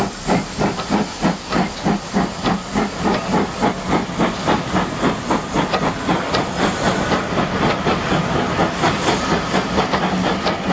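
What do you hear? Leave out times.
Steam locomotive pulling away: a steady hiss of steam.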